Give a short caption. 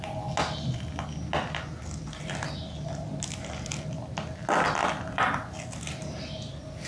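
Plastic piping bag crinkling as it is squeezed to pipe whipped cream onto a cake. A handful of sharp clicks and taps are scattered through, over a faint steady hum.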